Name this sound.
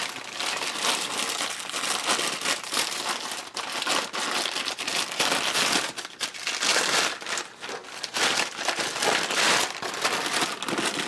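plastic bag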